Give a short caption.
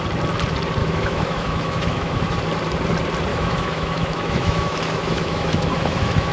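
Boat engine running steadily at low speed with a constant hum, and wind noise on the microphone.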